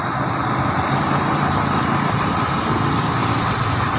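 A steady mechanical hum that runs on without change.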